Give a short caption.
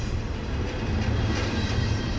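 Double-stack intermodal freight train's loaded well cars rolling past close by: a loud, steady rumble of steel wheels on the rails with repeated clacking.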